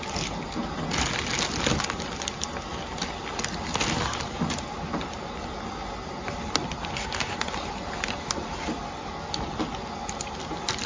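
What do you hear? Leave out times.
Clear plastic poly bags crinkling and rustling as they are handled, in uneven spells with small crackles and clicks.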